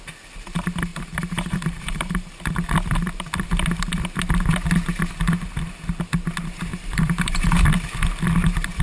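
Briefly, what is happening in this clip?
Mountain bike riding over a rough dirt singletrack: tyres rumbling and the bike rattling, with constant irregular knocks from bumps, heard from a helmet-mounted camera.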